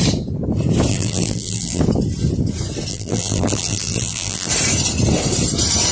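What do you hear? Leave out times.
Wind buffeting the microphone: a loud, irregular rumble that swells and drops in gusts.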